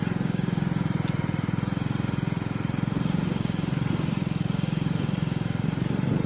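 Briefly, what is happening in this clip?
Motorcycle riding on a rough dirt hill road: a steady engine and road rumble with wind noise.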